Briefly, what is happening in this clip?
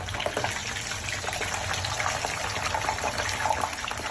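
A whole duck deep-frying in hot oil in a wok.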